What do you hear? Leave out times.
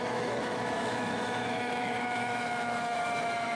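Several outboard racing hydroplanes running together in a race, a steady, loud engine whine made of several pitches at once that drift slowly up and down as the boats run past.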